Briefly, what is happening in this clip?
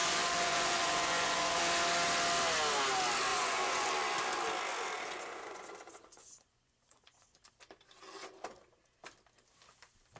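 Hoover Decade 80 upright vacuum cleaner running steadily with a whine.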